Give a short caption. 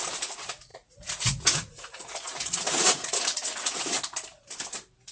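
Irregular rustling and crinkling of plastic bags being handled and rummaged through, with quick light clicks and a couple of brief pauses.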